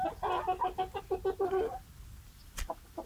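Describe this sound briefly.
Shamo chickens clucking in quick runs of short, evenly spaced notes.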